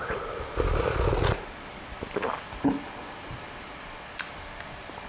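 A short sip of tea from a ceramic tea bowl, then a single knock, the loudest sound, as the bowl is set down on the wooden table about two and a half seconds in, and a faint click near the end, against near silence.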